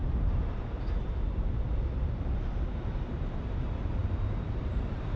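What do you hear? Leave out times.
Outdoor road-traffic noise.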